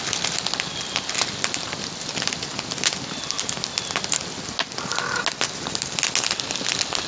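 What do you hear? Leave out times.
Open wood campfire crackling, with irregular sharp pops throughout.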